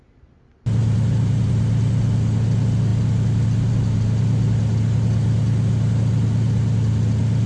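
Ford Ranger pickup's engine idling steadily with the hood open, cutting in suddenly about a second in.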